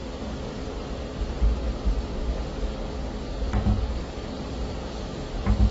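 A laptop's small cooling fan running under a full Cinebench CPU load, a faint steady hiss that is very quiet, with a couple of soft low bumps.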